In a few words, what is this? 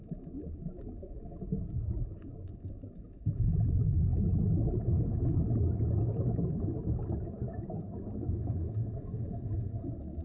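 scuba bubbles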